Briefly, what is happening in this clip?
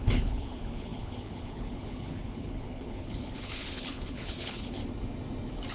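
Aluminium foil crinkling as it is pulled open from a pan of baked pork ribs, in a few crackly bursts.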